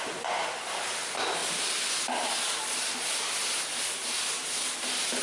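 Whiteboard duster rubbing marker off a whiteboard in continuous wiping strokes, with a few sharper taps as the duster meets the board.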